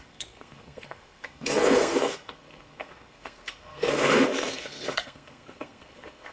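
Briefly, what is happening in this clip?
Close-up eating sounds: a person chewing octopus dishes.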